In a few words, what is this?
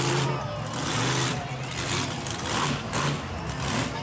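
monster truck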